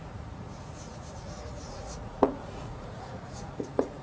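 Marker pen writing on a whiteboard: faint scratching strokes, with two sharp taps of the marker against the board, one about halfway and one near the end.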